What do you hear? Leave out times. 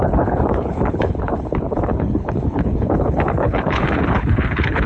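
Wind buffeting the phone's microphone on a high open gallery, a steady rushing rumble, with indistinct voices talking under it.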